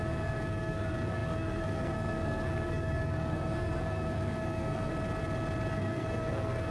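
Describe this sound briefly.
Helicopter in flight: a steady engine and rotor drone with a high whine held at one pitch throughout.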